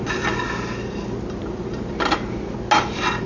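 A metal spatula knocks against a skillet twice near the end, over a faint sizzle of bread frying in melted butter.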